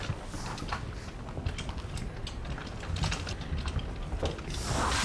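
Push broom's stiff bristles brushing across a self-adhered TPO roofing membrane, pressing the sheet down onto the deck to push out wrinkles: faint scratchy ticks, with a louder swish about four and a half seconds in.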